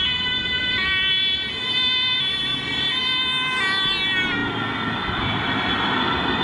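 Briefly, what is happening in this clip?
Police car's German two-tone siren (Martinshorn) alternating between a high and a low note as the car passes at speed.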